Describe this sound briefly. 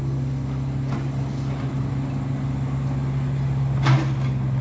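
Hitachi compact excavator's diesel engine running with a steady low drone as it works, spreading gravel with its bucket.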